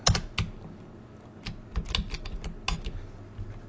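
Typing on a computer keyboard: a dozen or more uneven keystrokes as a line of code is corrected.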